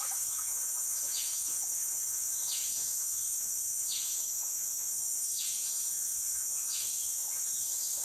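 Steady, high-pitched chorus of tropical forest insects such as crickets or cicadas. Over it, a short falling call repeats evenly about every second and a half.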